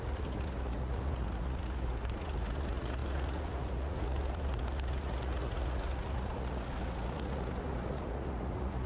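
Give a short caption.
Wind rushing over a skydiver's camera microphone during the parachute descent under an open canopy.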